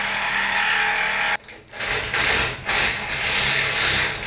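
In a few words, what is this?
reciprocating saw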